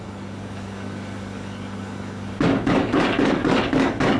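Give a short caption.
Loud knocking on a door: two bouts of about six quick knocks.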